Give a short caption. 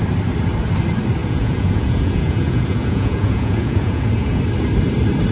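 Trenitalia Frecciarossa high-speed electric train moving past along the platform, a steady rumble of wheels on the rails that slowly grows louder.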